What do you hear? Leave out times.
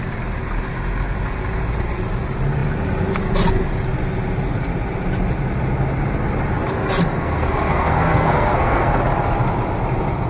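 A car's engine and tyres running on the road, heard from inside the cabin while driving: a steady low rumble, with a few short sharp clicks.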